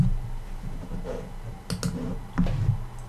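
Computer keyboard being typed on: scattered key clicks in a few short runs.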